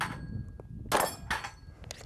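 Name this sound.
pistol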